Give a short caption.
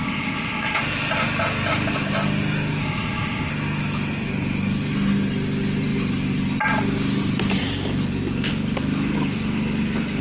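Knife chopping garlic on a wooden cutting board.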